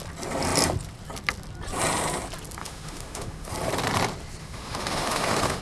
playground sounds, munich, lela
Munich, Germany, 17 November 2010, ~14:00